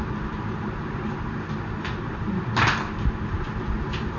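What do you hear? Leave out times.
A few scattered slaps and thumps from a jump rope hitting a hard floor and feet landing, spaced irregularly rather than in a skipping rhythm. A steady low hum runs underneath.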